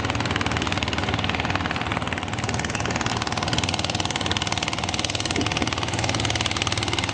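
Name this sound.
boat engine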